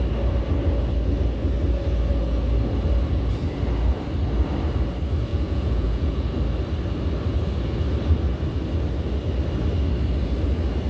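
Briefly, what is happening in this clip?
Steady running noise of an R179 subway car in motion, heard from inside the car: a low rumble of wheels on rail.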